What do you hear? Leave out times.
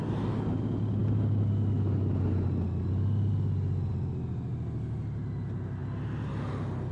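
Honda Gold Wing's flat-six engine running at road speed, with tyre noise on wet pavement.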